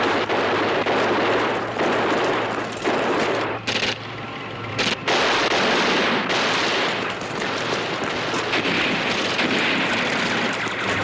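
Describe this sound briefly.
Continuous gunfire of a staged battle: rapid machine-gun and rifle fire, dense throughout with a couple of brief lulls.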